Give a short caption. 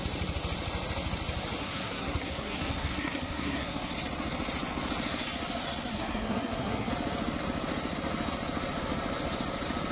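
Homemade circular sawmill running steadily, its blade ripping a teak log lengthwise into slabs.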